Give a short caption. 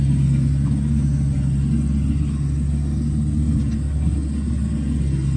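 Diesel engine of a John Deere tracked log loader running steadily as it works its knuckleboom grapple, a low drone whose deeper hum fades and returns a few times as the load changes.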